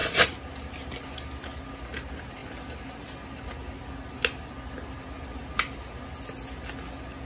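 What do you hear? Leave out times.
Plastic blister pack and cardboard backing being worked and torn open by hand.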